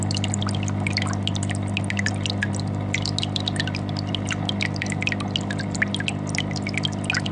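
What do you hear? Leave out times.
Aquarium air bubbler, its bubbles popping and plopping in a stream of small drips, over the steady vibrating hum of a fish tank filter.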